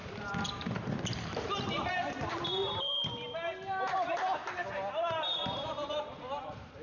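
A basketball bouncing on a hardwood court, with sneakers squeaking and players shouting, all echoing in a large indoor sports hall.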